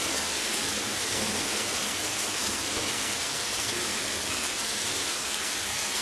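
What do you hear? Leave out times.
Steady rain falling and pattering on surfaces.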